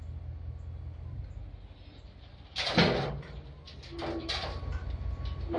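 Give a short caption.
Truck engine idling with a steady low rumble, beside a delivered gravel pile.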